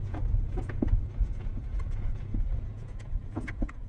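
Marker pen writing on a whiteboard: a quick run of short, faint squeaks and scratches as a word is written stroke by stroke, over a low steady hum.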